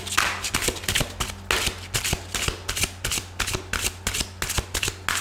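A deck of oracle cards being shuffled by hand: a quick, irregular run of card snaps and slaps, several a second.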